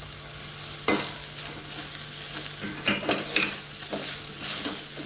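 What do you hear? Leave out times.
A steel spoon stirs and scrapes thick prawn sukka in a stainless-steel pot. The spoon clinks and knocks against the metal.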